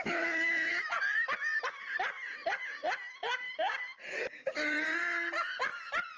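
Loud laughter in a quick string of short 'ha-ha' bursts, with a few longer held notes.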